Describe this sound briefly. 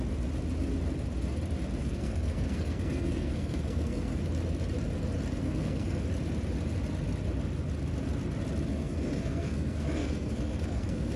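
Dirt super late model race cars' V8 engines running loud as the cars file past one after another, the pitch wavering as drivers blip the throttle.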